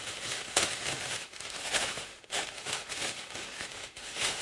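Packaging rustling and crinkling as the RC transmitter is pulled out of its box and unwrapped, with a run of small handling clicks and one sharper click about a second in.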